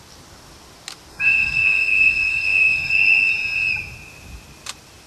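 Train whistle: one long, steady, high blast lasting about two and a half seconds from the approaching locomotive, with a faint low rumble under it. A short sharp click comes just before the blast and another a second after it.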